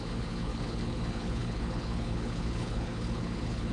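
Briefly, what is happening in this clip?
An engine running steadily, a low even drone with a couple of faint clicks over it.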